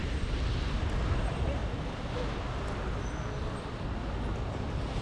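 City traffic noise with a steady low rush of wind on the microphone of a bicycle riding along the street.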